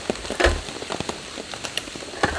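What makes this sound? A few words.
insects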